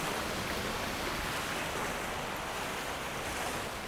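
Steady wash of surf breaking against jetty rocks, with gusty wind rumbling on the microphone.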